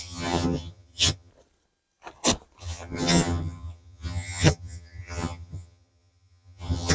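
Close rustling and handling of a waterproof coat and hood being pulled on and adjusted, in irregular scuffs with a few sharp knocks and clicks among them.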